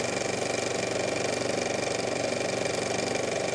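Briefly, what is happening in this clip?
35mm film projector running.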